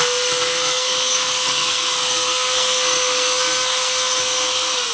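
Silver Crest electric powder grinder with a copper motor, running at full speed while grinding stones to powder. It makes a steady high whine with a loud grinding hiss. About four and a half seconds in it is switched off, and the whine falls in pitch as the motor spins down.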